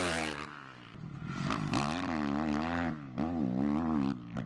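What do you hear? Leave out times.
Yamaha YZ450F motocross bike's single-cylinder four-stroke engine ridden hard, its pitch repeatedly rising and falling with throttle and gear changes.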